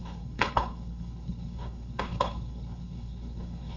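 A few faint sharp clicks from the Original Prusa MK3S+ LCD control knob being turned and pressed to step through the menu, two close together about half a second in and more around two seconds in, over a low steady hum.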